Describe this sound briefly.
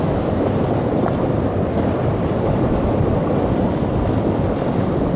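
Steady rush of surf and churning water with wind buffeting the microphone, as a powerboat runs through rough chop throwing spray; a couple of brief knocks.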